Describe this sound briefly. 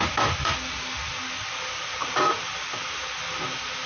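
Handling noise from taking apart a plastic induction cooktop.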